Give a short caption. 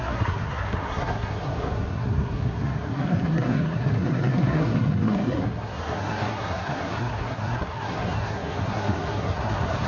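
A car driving at road speed: steady road and tyre noise with wind on the microphone, heard from inside the cabin.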